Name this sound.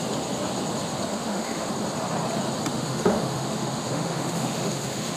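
insects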